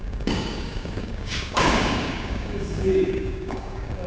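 Badminton racket striking the shuttlecock during a rally: a faint hit about half a second in, then a louder sharp smack a little under two seconds in that rings on in the echo of the hall.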